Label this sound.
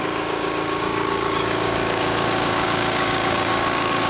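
scroll saw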